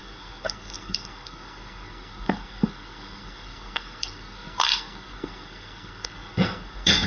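Plastic squeeze bottle of tomato ketchup being squeezed into a pot of sauce: a few scattered squelches and clicks, the loudest about four and a half seconds in and two more near the end.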